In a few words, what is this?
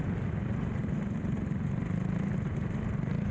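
go-kart engine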